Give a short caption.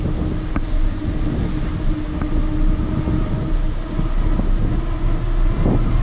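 Wind rushing over the microphone of a camera on a moving bicycle, with a steady low rumble of tyres on asphalt.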